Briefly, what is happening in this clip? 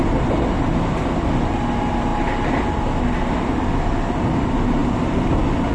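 Interior running noise of a Tokyo Metro 6000 series electric train at speed: a steady rumble of wheels on rail.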